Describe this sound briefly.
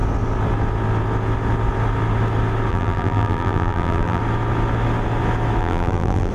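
Motorcycle engine running steadily while riding at an even speed, with wind noise.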